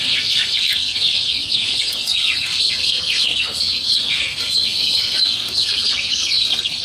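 A brood of baby chicks peeping without pause: many high, short, downward-sliding cheeps overlapping one another.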